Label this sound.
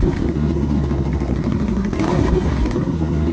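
ATV engine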